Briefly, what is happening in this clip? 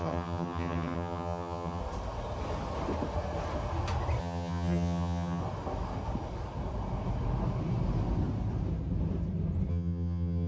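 Running noise of a moving passenger train heard from inside the coach: a steady rumble of wheels on rails with a few sharp clicks.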